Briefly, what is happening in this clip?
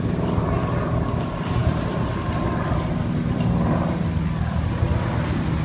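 A steady, low engine drone with an even hum, unchanging in pitch and level.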